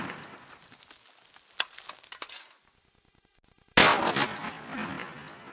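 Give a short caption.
12-gauge shotgun firing a slug.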